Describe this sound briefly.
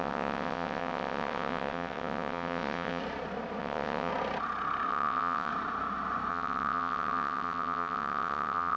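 Air ambulance helicopter's turbine engines and rotor running steadily with a whine as it lifts and climbs away.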